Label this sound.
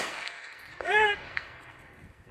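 rifle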